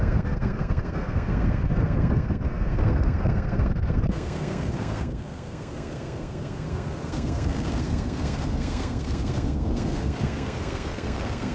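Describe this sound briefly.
Hurricane wind and heavy rain: a loud, steady rushing noise with strong wind buffeting on the microphone.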